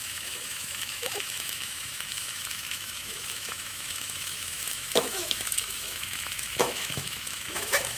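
Ribeye steak sizzling steadily as it sears in a hot cast iron skillet, a constant frying hiss. A few brief short sounds cut in over it in the second half.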